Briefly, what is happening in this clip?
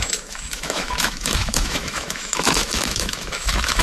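Crunching and crackling of dry leaf litter and brush underfoot while walking through the woods.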